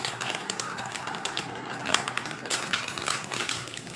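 Thin clear plastic packet crinkling and crackling in the hands as it is folded and pressed shut, with many quick irregular crackles.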